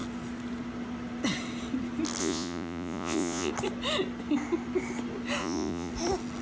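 Baby making a string of short high squeaks and wet spluttering mouth noises with a mouthful of rice cereal, one louder splutter about one and a half seconds in, over a faint steady hum.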